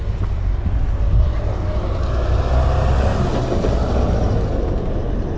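A vehicle passing by, swelling to its loudest about three seconds in and then fading, over a steady low rumble.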